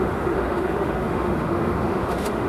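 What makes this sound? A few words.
tugboat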